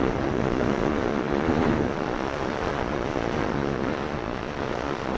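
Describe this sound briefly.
Wind buffeting the tiny microphone of a key-chain spy camera on a moving racing bicycle: a loud, steady rushing noise that wavers in strength.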